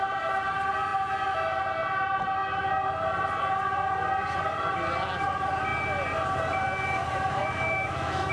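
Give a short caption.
A siren-like tone held on one steady pitch.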